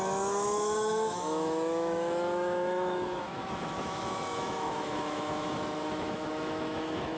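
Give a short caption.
Vintage two-stroke scooter engine heard from the rider's seat over wind rush.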